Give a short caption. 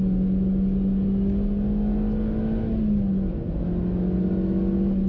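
Onboard sound of a 2014 Suzuki Swift Sport's stock 1.6-litre four-cylinder engine, heard from the cabin over continuous road and wind noise.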